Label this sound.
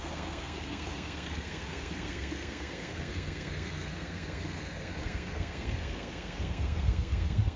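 rushing noise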